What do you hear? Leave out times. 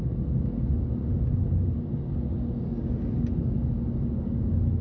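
A car travelling at highway speed: a steady low rumble of road, tyre and engine noise, with a faint steady hum running through it.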